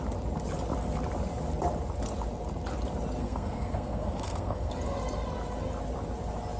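Sinigang broth at a hard rolling boil in a stainless steel stockpot, bubbling steadily, while sliced eggplant and long green chilies are poured in from another pot, splashing. A sharp clink of metal comes about one and a half seconds in, and another near five.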